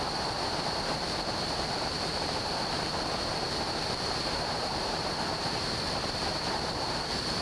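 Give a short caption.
Aviat Husky A-1C light aircraft in cruise flight: its engine and propeller running steadily under loud wind rush on the microphone, with a thin steady high whine on top.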